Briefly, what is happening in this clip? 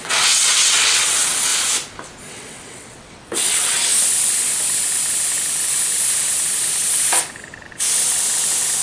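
Badger Renegade Velocity airbrush hissing as it sprays black paint, in about five long passes with short breaks between them.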